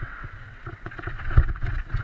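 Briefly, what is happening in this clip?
Mountain bike running fast down a loose slate-gravel trail: tyres crunching over stones and wind buffeting the microphone, with sharp knocks and rattles as the bike hits bumps.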